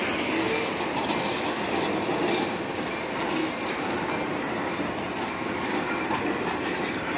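Freight train passing: covered hopper cars rolling by, a steady noise of steel wheels running on the rails.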